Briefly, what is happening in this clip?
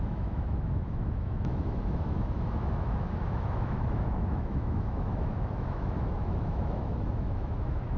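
A car driving along a road.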